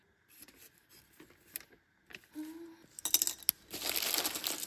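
Light clicks and clinks of small hard objects being handled, building to a denser rattling clatter near the end.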